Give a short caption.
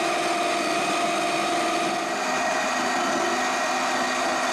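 Harbor Freight 10-amp portable band saw running at a steady whine while its Milwaukee metal-cutting blade saws through quarter-inch steel flat stock held in a vise. The blade has fewer teeth than the saw recommends.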